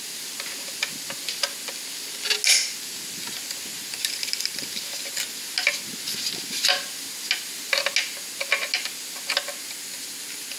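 Scattered sharp metallic clicks and ticks of diagonal cutters working the safety wire on an aircraft engine's oil drain plug, with a louder snap about two and a half seconds in and another about six and a half seconds in.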